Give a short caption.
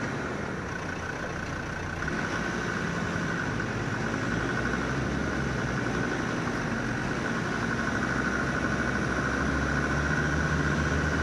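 Land Rover Defender Td5's five-cylinder turbodiesel running steadily at low revs, a deep rumble with a steady high whine over it.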